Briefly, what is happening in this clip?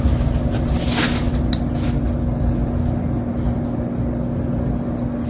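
Kitchen room tone: a steady low hum with one constant pitch.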